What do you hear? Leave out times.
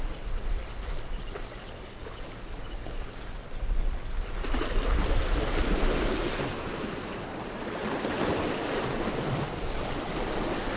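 Sea waves washing and breaking against jetty rocks, with wind buffeting the microphone.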